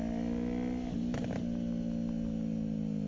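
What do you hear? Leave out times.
Yamaha R3's 321 cc parallel-twin engine through an M4 Street Slayer exhaust with the baffle removed, ridden hard. The revs climb, break off at each gear change or roll-off, and climb again, over and over.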